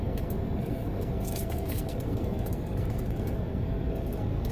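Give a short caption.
Steady low hum of a car running, heard from inside its cabin.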